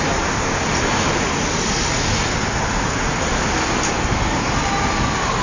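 Steady roadside traffic noise from cars passing close by on a busy city street, with a faint high squeal about four and a half seconds in.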